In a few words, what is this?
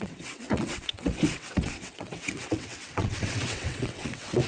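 footsteps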